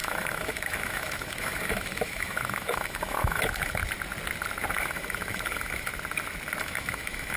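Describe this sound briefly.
Underwater reef ambience: scattered sharp clicks and crackles over a low hiss, with a few short swishing sounds.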